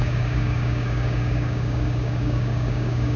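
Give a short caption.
Electric fan running with a steady low hum.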